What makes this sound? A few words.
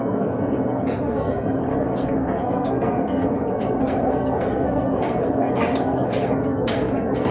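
drying rack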